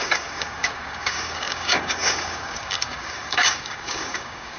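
Scattered metal clicks and knocks of a pry bar working against an alternator's mounting bracket, trying to press back the mounting bushing. The loudest knock comes about two seconds in, with a quick double knock a little after three and a half seconds.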